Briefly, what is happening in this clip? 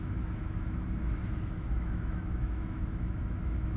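Steady mechanical drone and hiss of the pig barn, with a constant low hum and a thin high whine, unchanging throughout; no grunting or squealing stands out.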